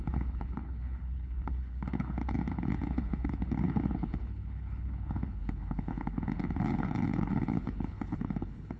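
Fireworks crackling in a dense, rapid stream of pops over a low steady rumble, easing off briefly twice.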